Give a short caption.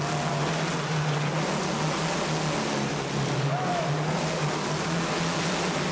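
Motorcycle engine running hard and steady as the bike circles the vertical wooden wall of a Wall of Death drum, its drone unbroken throughout.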